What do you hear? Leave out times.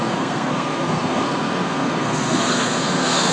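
Fire hose spraying water onto a burning fibreglass boat, with hissing surges that come and go several times, over a steady mechanical drone with a faint hum.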